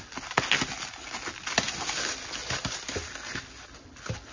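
Plastic bag and foam packing wrap crinkling and rustling as they are pulled off a packed item, with many small crackles, fading toward the end.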